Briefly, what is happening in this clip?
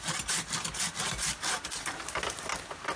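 Japanese pruning saw on a pole cutting through a live tree branch, its teeth rasping through the wood in quick back-and-forth strokes.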